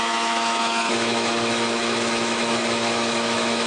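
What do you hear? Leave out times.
Williams & Hussey molder running at a steady, unchanging pitch, its cutterhead shaping curved wood stock fed through on curved guides.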